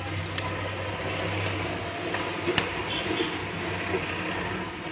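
A few sharp snips and clicks of hand cutters trimming the plastic side of a car stereo faceplate, over a steady background hum and rumble that eases about halfway through.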